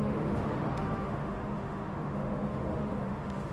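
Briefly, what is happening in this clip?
A steady low mechanical hum runs throughout.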